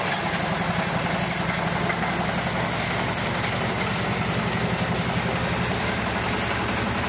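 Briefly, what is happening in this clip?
Two-wheel walking tractor's single-cylinder diesel engine running steadily while it drives a rotary tiller through the soil.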